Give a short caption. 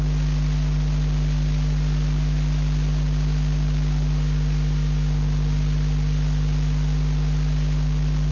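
Steady electrical mains hum, a low buzz with several fixed tones, over constant hiss.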